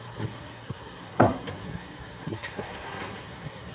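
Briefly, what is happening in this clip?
Caterpillar 289D compact track loader's diesel engine running as the machine drives.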